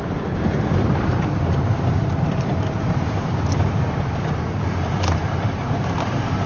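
Steady low rumble of a car on the move heard from inside the cabin: engine and tyre noise at a constant level, with a few faint clicks.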